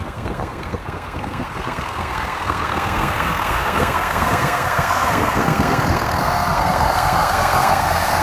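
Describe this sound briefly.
Iseki 725 four-wheel-drive tractor's diesel engine running under load as it pulls a seven-disc plough through the soil.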